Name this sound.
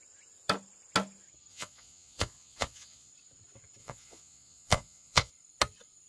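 tool strikes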